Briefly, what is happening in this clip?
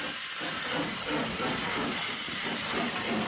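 SR Schools Class 4-4-0 steam locomotive 'Cheltenham' starting a train, with a loud steam hiss from its open cylinder drain cocks pulsing with each exhaust beat.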